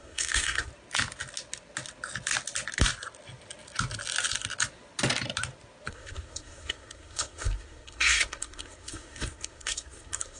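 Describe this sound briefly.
Irregular small clicks, taps and scratches from hands and a small tool working on a Xiaomi Redmi 9A/9C's parts: prying at the phone's edge, tugging a flex cable or tape, and handling the metal mid-frame. A couple of sharper snaps stand out, over a faint steady hum.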